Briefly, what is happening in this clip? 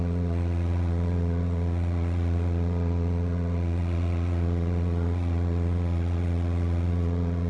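Single-engine Cessna's piston engine and propeller running steadily at climb power after takeoff, heard as a loud, even drone inside the cabin.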